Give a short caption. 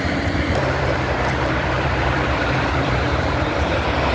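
A steady, distant engine drone under rushing wind-like noise.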